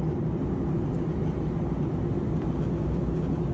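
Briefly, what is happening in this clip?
Steady cabin noise of a jet airliner in flight, heard from inside the cabin: engine and airflow drone with a low hum underneath.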